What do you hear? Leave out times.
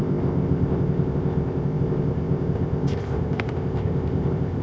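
Steady cabin noise of an Airbus A220-100 in flight, a deep even rumble of airflow and engine, with a few faint clicks.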